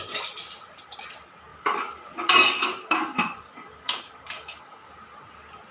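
Metal pressure cooker lid being fitted and closed: a series of sharp metal clanks and scrapes, loudest about two and a half seconds in, stopping about four and a half seconds in.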